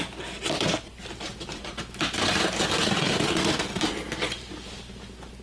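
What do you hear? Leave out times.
A shipping package being opened by hand: scattered sharp clicks and scratches.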